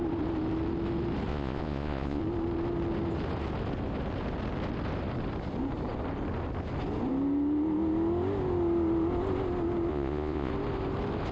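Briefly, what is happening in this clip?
Off-road race car's engine heard on board at speed, revving up and down as it accelerates and backs off along a dirt track, over a steady rush of noise.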